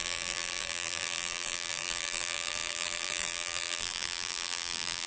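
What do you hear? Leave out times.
Hitachi angle grinder starting up.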